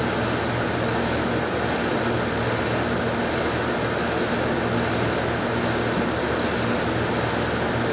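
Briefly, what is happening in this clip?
Insects trilling: one continuous high-pitched, steady trill.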